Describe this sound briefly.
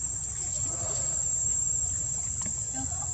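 Insects droning in a steady high-pitched whine, over a constant low rumble.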